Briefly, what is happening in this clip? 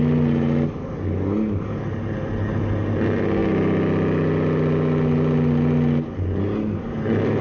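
Diesel truck engine heard from inside the cab, running steadily under load while driving.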